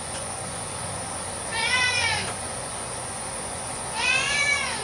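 Domestic cat meowing twice, each meow under a second long and arching up then down in pitch.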